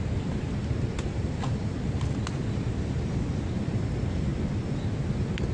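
Wood campfire with bamboo tubes of sticky rice roasting in it: a few sharp crackles and knocks, about four, over a steady low rushing background.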